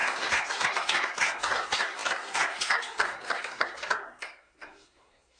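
A small group of people applauding with dense, rapid hand claps that thin out about four seconds in and die away soon after.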